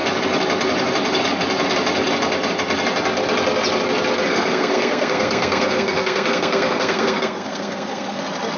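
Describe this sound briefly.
Electric drain-cleaning machine running, its spiral steel cable spinning and rattling inside a blocked toilet drain pipe. The noise builds a little.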